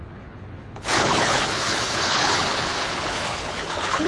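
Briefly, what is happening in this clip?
A body plunging into a swimming pool from a great height.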